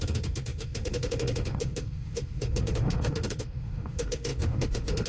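A boat on its trailer being towed: a fast, dense clatter and rattle of the trailer and hull fittings over a steady low rumble of road and engine noise.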